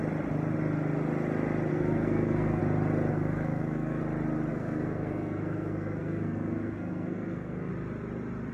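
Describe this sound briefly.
Walk-behind gas lawn mower engine running steadily while mowing.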